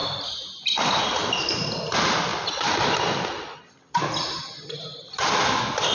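Badminton rally: the shuttlecock is struck by rackets about five times, roughly every second or so, and each sharp hit rings on in a large hall. Short high squeaks, likely court shoes on the wooden floor, come between the hits.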